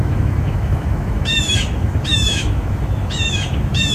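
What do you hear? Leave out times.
A bird calling repeatedly.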